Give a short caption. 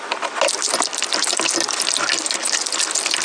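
Slime being stirred and kneaded by hand in a bowl of water: a dense run of small sticky clicks and soft wet smacks.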